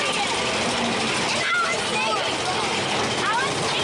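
Mine-train roller coaster climbing its chain lift hill: a steady mechanical running noise from the train and lift, with riders' voices over it.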